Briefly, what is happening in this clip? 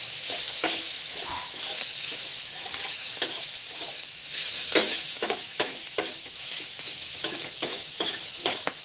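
Minced beef, red onion, garlic and chili sizzling in oil in a stainless steel frying pan, with a metal spoon scraping and clicking against the pan as it is stirred.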